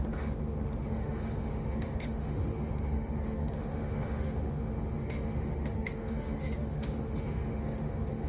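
A steel spoon clinking and scraping against a small steel bowl while dal is spooned out, a few light clicks with most of them clustered about halfway through. A steady low hum runs underneath.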